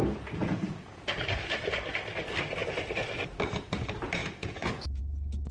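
A drink poured from a carton into an insulated tumbler, followed by clattering and clicks as the tumbler's lid is fitted. About five seconds in it changes abruptly to the steady low hum of a car's cabin.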